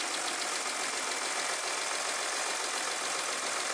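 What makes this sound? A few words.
diesel engine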